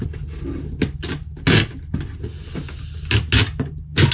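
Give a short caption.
A small cardboard shipping box and its contents being handled and packed: cardboard rubbing and scraping, with scattered knocks and taps.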